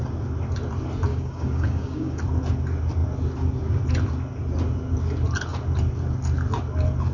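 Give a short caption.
Close-up chewing and crunching of food eaten by hand.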